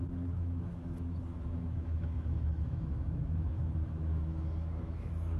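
Car tyres running over a truss bridge's steel grid deck, heard from inside the car: a steady low drone.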